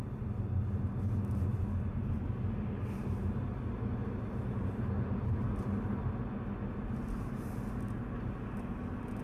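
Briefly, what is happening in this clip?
A car driving.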